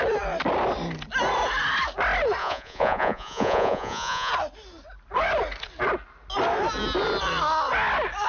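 A woman screaming and groaning in pain in a run of separate cries, heard from a film's soundtrack as she is slashed.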